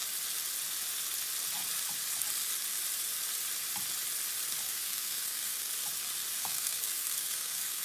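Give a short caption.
Chicken breast pieces sizzling steadily in hot vegetable oil in a nonstick frying pan, with a few faint clicks as metal tongs turn the pieces over.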